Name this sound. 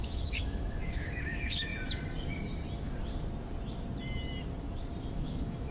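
birds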